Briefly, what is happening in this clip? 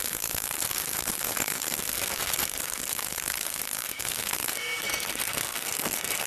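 A spoon stirring Epsom salt into water in a plastic cup: a steady scraping, rattling swirl of undissolved salt crystals against the cup.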